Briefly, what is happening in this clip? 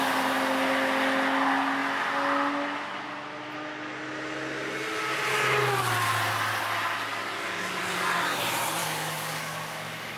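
A string of cars driven hard through a track corner one after another, among them a Porsche 911 and Renault Clios. Their engine notes overlap and repeatedly fall and rise in pitch, with the sound swelling and easing between passes.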